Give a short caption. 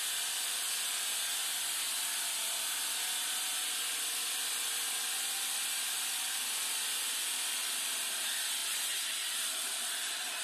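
Water-cooled stone cutting machine with its circular blade driven by an electric motor.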